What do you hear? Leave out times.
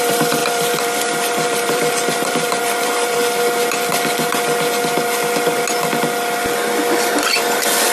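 Spatula clicking and scraping against a nonstick frying pan while a zucchini-and-potato pancake fries, with sharp knocks now and then.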